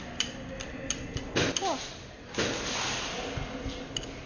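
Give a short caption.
Irregular sharp clicks and knocks with a few short bursts of rustling noise.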